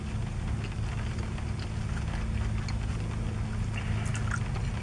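Green salsa poured from a small plastic cup onto an open burrito, with a few light wet clicks about four seconds in, over the steady low hum of a car cabin.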